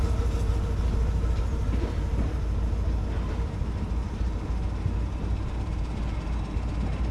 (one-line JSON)
{"title": "Park Side, Checkendon - Listening on the bench next to the carpark", "date": "2018-10-21 11:39:00", "description": "Listening to Checkendon Exiles v Wheatley King and Queen in the Upper Thames Valley Sunday League match. I arrived a few minutes before half-time. This recording was made from the bench next to the car park. I made the recording with a Tascam DR-40.", "latitude": "51.54", "longitude": "-1.04", "altitude": "172", "timezone": "Europe/London"}